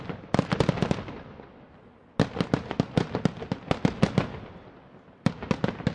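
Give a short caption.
Aerial firework shells bursting in a professional display.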